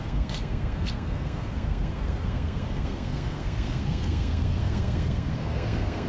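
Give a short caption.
Wind buffeting the microphone, a steady low rumble.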